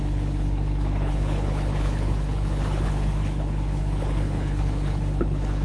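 Boat engine running steadily under way with a constant low hum, with the rush of the wake and water along the hull. A single short click sounds about five and a half seconds in.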